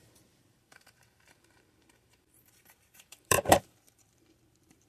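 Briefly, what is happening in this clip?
Scissors snipping open a plastic seasoning sachet.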